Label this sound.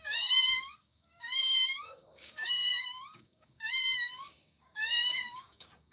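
puppy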